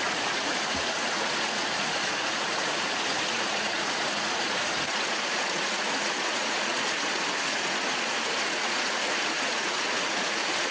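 Water from a broken water main pouring over a lip of broken asphalt into the flooded street, a steady splashing rush.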